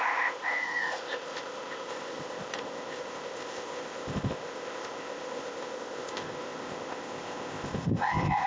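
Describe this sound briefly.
Honey bees buzzing steadily from an opened colony.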